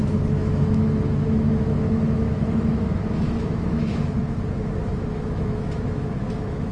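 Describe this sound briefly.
Engine of a 1998 MAN NG 313 articulated city bus running while the bus drives, its pitch rising and falling several times through the stretch.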